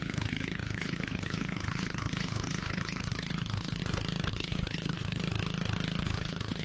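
Sears garden tractor's small engine running steadily, loud, with a rapid even exhaust beat; the exhaust is not yet fitted.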